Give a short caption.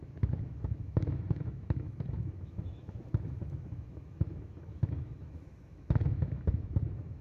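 Aerial fireworks display: a dense run of booming bursts and crackles in quick succession.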